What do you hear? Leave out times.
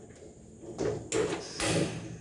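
Pots and utensils clattering, with scattered knocks.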